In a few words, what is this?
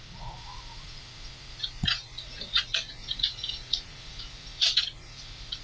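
computer mouse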